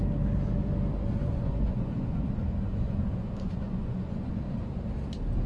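Steady road and engine noise heard inside the cabin of a moving van, mostly low rumble. A faint steady tone fades out in the first two seconds, and a few faint ticks come later.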